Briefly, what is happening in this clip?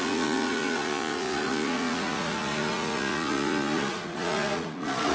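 Rotary-engined Mazda GLC drag car revving while standing still.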